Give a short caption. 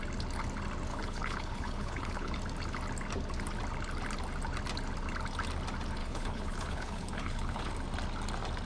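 Gas-diluted oil draining in a thin, steady stream from the crankcase drain of a 301cc Honda-clone OHV engine into a nearly full drain pan, a continuous trickle into the pooled liquid. The crankcase is flooded with fuel.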